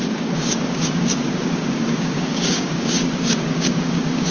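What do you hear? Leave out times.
Small irregular clicks and scratches of manicure work on long natural fingernails, over a steady low hum.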